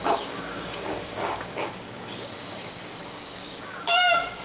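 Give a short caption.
A flock of flamingos calls with scattered goose-like honks.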